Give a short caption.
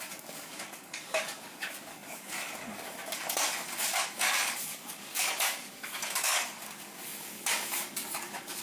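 Hands handling LED backlight strips on a TV's sheet-metal back panel.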